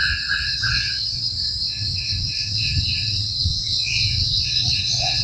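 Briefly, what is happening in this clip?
Outdoor insect chorus.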